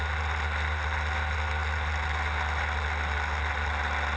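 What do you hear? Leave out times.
Desert Aircraft DA-150 twin-cylinder two-stroke petrol engine of a large-scale RC aerobatic plane running steadily under power in flight, heard close up from the airframe, with propeller and wind noise.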